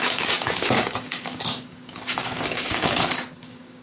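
Plastic bag crinkling and rustling as it is handled and opened, in two stretches of dense crackle with a short pause between, dying down about three and a half seconds in.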